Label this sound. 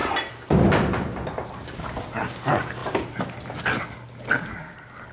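door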